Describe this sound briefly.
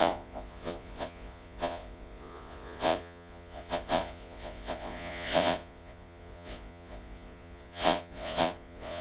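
Metal palette knife scraping and spreading thick structure paste across a plastic stencil in short, irregular strokes, with a few longer drawn-out scrapes.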